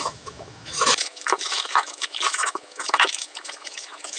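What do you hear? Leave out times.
Hands wrapping and knotting a stretchy cloth strip around a glued wooden box to clamp it: irregular rustling and small crackles of the fabric.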